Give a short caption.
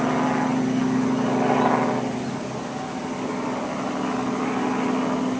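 Steam-hauled passenger train standing at the station, giving a steady low hum with several pitches held throughout.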